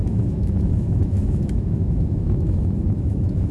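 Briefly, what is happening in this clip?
Inside the cabin of an Airbus A321neo during the takeoff roll and lift-off: the engines at takeoff thrust and the airflow give a loud, steady low rumble, with a few faint clicks.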